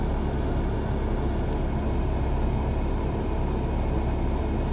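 Steady low rumble of a vehicle's engine idling, heard from inside the cabin.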